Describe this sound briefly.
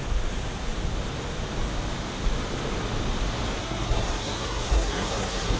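Steady rushing of a river and waterfalls in the gorge below, with wind gusting on the microphone as a flickering low rumble.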